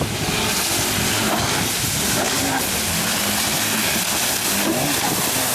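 Jet-drive inflatable speedboat's engine running hard, its pitch rising and falling as the throttle changes through tight turns.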